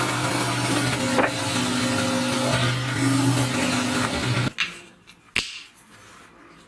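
Belt grinder running steadily while wooden handle scales are pressed against the sanding belt, the belt hissing as it grinds the wood. The sound stops abruptly about four and a half seconds in. Faint handling noise and one sharp click follow.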